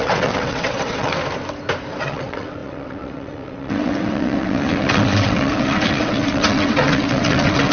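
Case backhoe loader running steadily while it tears down a wooden shed with a corrugated roof. From about three and a half seconds in it gets louder, with repeated cracks, knocks and clatter of breaking boards and sheeting.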